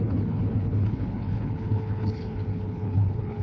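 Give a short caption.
Cabin noise of an Airbus A320-family jet slowing on the ground after landing.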